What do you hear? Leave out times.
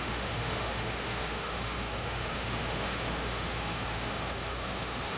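Bench disc sander running steadily, its old sanding disc grinding the edge of a stack of laminated tempered-hardboard fan blade blanks; a steady motor hum under an even sanding hiss.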